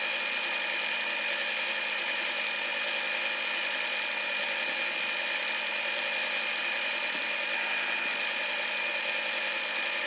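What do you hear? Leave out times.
Usha Dream Maker 120 computerized sewing machine running steadily at speed, its motor giving a steady whine as the needle sews a decorative embroidery stitch.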